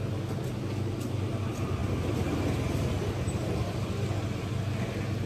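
Steady low rumble of street traffic with a constant hum, unchanging throughout.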